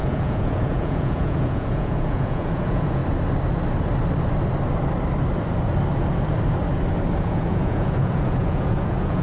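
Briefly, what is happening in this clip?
Steady drone of a car cruising at highway speed, tyre, wind and engine noise heard from inside the moving car's cabin.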